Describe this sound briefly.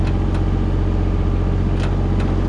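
Excavator engine running steadily, with a few short sharp knocks scattered through it.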